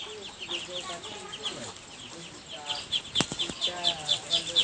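Ducklings peeping: a rapid run of many short, high cheeps that grows louder in the second half, with lower calls underneath. A single sharp click comes about three and a half seconds in.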